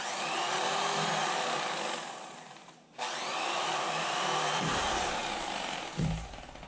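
Electric fillet knife running in three bursts as it cuts a fillet off a fish, its whine wavering as the blade bites. It winds down over the last couple of seconds, with two low thumps near the end.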